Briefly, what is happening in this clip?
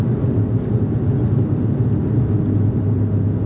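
Bombardier Dash 8-Q400's turboprop engines and propellers at takeoff power, heard inside the cabin: a loud, steady drone with a strong low hum, through the takeoff roll and liftoff.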